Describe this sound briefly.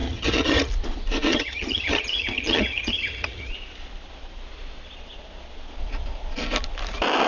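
A chisel pressed by hand into a wooden timber makes a few sharp cutting scrapes and knocks.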